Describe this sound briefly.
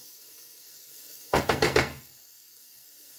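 Cookware knocking and clattering while a pan lid is handled: a few sharp knocks.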